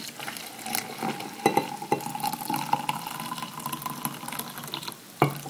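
Water poured from a glass jug into a small glass French press onto ground coffee: a faint trickling pour with a thin tone that rises slightly in pitch over a few seconds. There are a few light glass knocks along the way.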